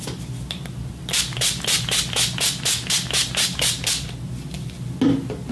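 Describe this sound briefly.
Makeup setting spray pumped about a dozen times in quick succession, a rapid train of short hissing mists.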